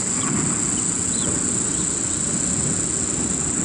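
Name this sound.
insect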